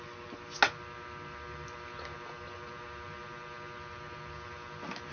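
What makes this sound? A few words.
plastic wrapper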